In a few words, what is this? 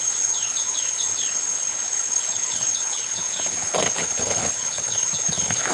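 insects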